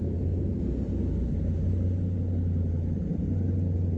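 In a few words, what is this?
boat engine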